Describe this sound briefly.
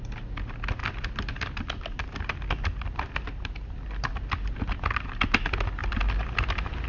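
Computer keyboard typing.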